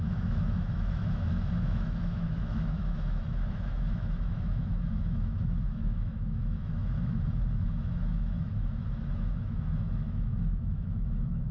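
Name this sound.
car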